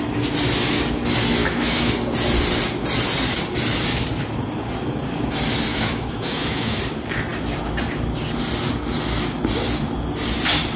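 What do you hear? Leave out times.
Aerosol can of Eastwood 2K high-temp engine primer spraying in many short hisses, one after another with brief pauses between them.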